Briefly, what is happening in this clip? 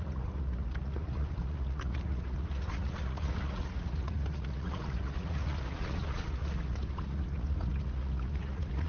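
Small harbour waves lapping and splashing against sandstone rocks close to the microphone, with wind buffeting the microphone as a steady low rumble underneath.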